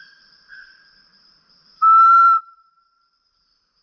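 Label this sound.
whistle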